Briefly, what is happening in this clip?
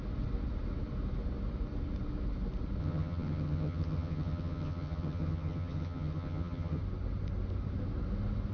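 Car driving on the road: steady low engine and tyre rumble.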